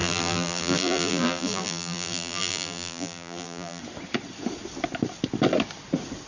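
Two African buffalo bulls fighting head to head in dry grass: irregular knocks and scuffling rustle, loudest about half a second in.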